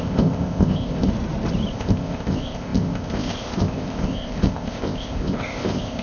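Hurricane-force wind gusting across the microphone, a steady low rumble and rush. Faint short chirps repeat at a steady pace over it.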